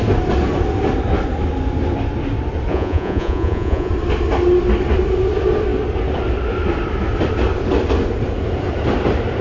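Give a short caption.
Tokyu 5050 series commuter train heard from inside the car as it runs into a station.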